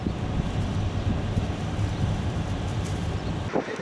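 Wind buffeting an outdoor microphone: a steady low rumble with hiss, which drops away just before the end.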